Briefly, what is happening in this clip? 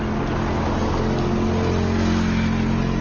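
A motor vehicle's engine running steadily at low revs.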